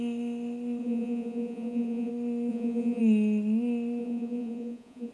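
A woman humming one long, low sustained note, steady in pitch, dipping briefly a little past the middle and stopping shortly before the end.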